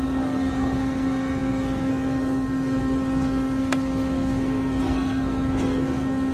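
Steady hum with one constant tone over an even background noise, from a refrigerated bakery display case. A faint click about three and a half seconds in.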